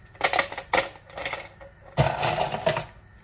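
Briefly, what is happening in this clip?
Ice cubes from the freezer clattering into a cup in about five separate bursts, a few cubes at a time.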